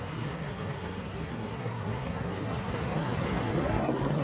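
Steady low rumbling outdoor background noise, growing a little louder about three seconds in.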